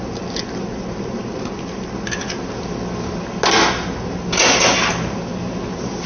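Stovetop pressure cooker being handled: two short, sharp noisy bursts about three and a half and four and a half seconds in, over a low kitchen background with faint ticking.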